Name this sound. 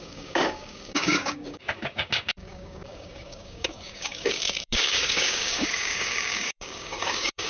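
frying food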